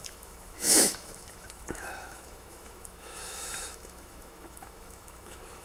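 A short, sharp breath through the nose about half a second in, then a faint tap of chopsticks on the dish and a softer breath around three and a half seconds in. Otherwise quiet.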